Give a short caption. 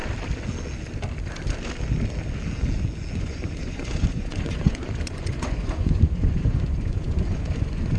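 Santa Cruz Nomad mountain bike rolling fast over dirt singletrack: wind buffeting the handlebar camera's microphone over the tyres on the trail, with scattered clicks and rattles from the bike.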